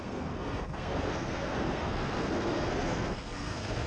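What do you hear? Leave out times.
Loud rushing wind buffeting a pilot-mounted action camera's microphone during a fast speedflying descent.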